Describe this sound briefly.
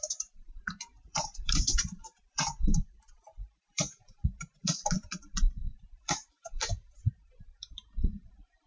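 Typing on a computer keyboard: irregular keystrokes, some in quick runs, with short pauses between.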